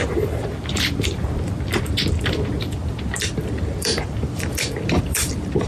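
Close-miked eating of fresh orange wedges: faint chewing and wet mouth noises. From a little past halfway comes a run of sharp wet clicks about every two-thirds of a second.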